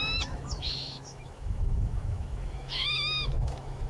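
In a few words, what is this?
towhee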